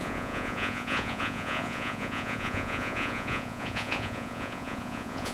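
American Bully dogs panting with open mouths, a quick, even run of breaths.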